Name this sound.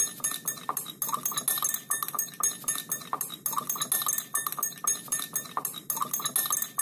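spoon stirring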